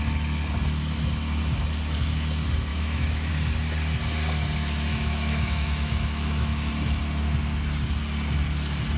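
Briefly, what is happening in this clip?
Motorboat engine running steadily, a low hum heard from on board the boat.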